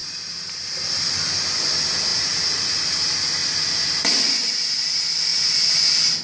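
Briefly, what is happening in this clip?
Pneumatic piston filling machine cycling to dispense ghee.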